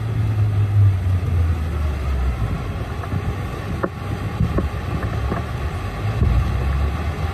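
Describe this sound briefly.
TNT Fireworks 'Crypto' ground fountain firework hissing as it sprays sparks.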